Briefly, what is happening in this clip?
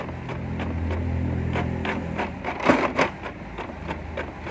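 Epson inkjet printer printing: the print-head carriage shuttles back and forth and the paper feed steps, making a steady run of quick, regular clicks.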